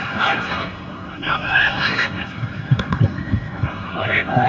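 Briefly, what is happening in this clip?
Football players shouting and calling to each other during a small-sided game on an outdoor pitch, including two long drawn-out calls.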